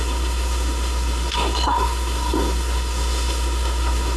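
A hand tool clinks against the metal locking tabs on a motorcycle front brake rotor's bolts as the tabs are bent up to lock the bolts. There are two sharp metallic clinks with a short ring about one and a half seconds in, then a softer knock, all over a steady low hum.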